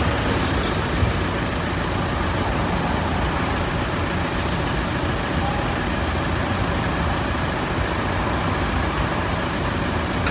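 Steady low rumble of road vehicles idling, with a single sharp click about ten seconds in.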